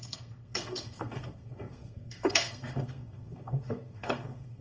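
New Remo drumhead on a 12-inch tom crackling and creaking in irregular snaps as it is pressed down hard with the palms, the strongest about halfway through. It is the glue holding the head's film in its hoop giving way, the normal sound of stretching and breaking in a new head.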